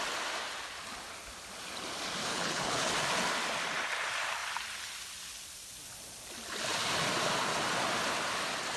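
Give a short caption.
Small sea waves washing up over a sand-and-pebble beach and draining back.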